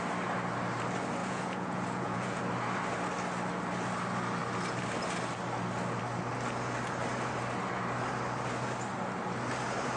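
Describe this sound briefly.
2002 MAN 12.223 bus's six-cylinder diesel engine running steadily at a cruise, heard from the driver's seat over a constant hiss of road and tyre noise.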